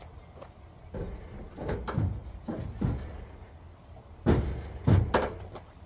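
Heavy knocks and clunks as a car battery is set into the engine bay and fitted. A few lighter knocks come about one and a half seconds in, then two louder thumps near the end.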